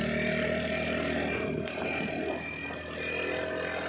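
Motorcycle engine running steadily while riding, easing off slightly about two and a half seconds in. A single sharp click comes about two seconds in.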